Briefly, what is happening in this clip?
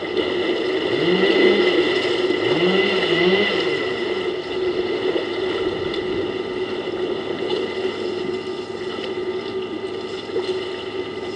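Elephants wading and splashing in a waterhole, a steady wash of water noise.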